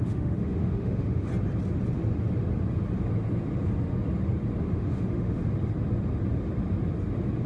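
Steady low rumble of an Airbus A320's jet engines and airflow, heard inside the cabin beside the wing during final approach.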